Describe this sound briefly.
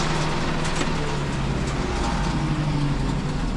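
Steyr 9094 tractor engine running steadily while driving a Trioliet feed mixer wagon, with a few scattered clicks over the hum.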